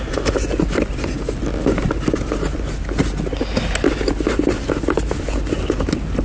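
Irregular small clicks and taps of hands handling plastic battery-box parts and wiring as the new starter relay and battery-area pieces are fitted back in place, over a steady low rumble.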